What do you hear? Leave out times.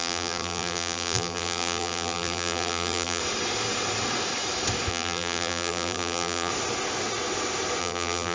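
LNER B12 4-6-0 steam locomotive No. 8572 hissing steadily as steam escapes around its cylinders, with no exhaust beats.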